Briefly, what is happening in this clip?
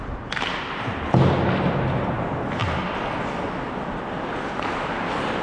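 Ice hockey play heard close up from a helmet-mounted camera: skate blades scraping and carving the ice in strides, with sharp clicks of sticks and puck, occasional thuds and players' indistinct shouts.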